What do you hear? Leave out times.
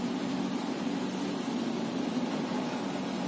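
Cocoa pod splitting machine running with nothing being fed, a steady mechanical drone with a low hum that does not change.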